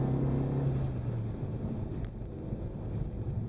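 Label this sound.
car engine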